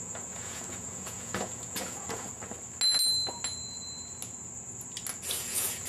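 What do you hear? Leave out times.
Metal parts and tools clinking and rattling as rocker-arm hardware is handled on a Ford 302 V8's cylinder head.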